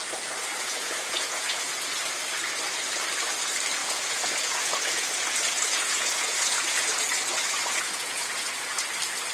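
Steady rain falling, with scattered individual drops clicking close by.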